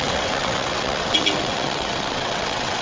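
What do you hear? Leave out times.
Diesel school buses driving slowly past one after another, their engines swelling as each comes close.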